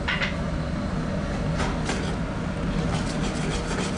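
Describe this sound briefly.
Electric blender motor running steadily.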